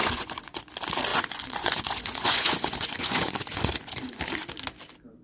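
Thin clear plastic wrapper of a trading-card pack crinkling as the cards are pulled out and handled, a dense crackle that stops about four and a half seconds in.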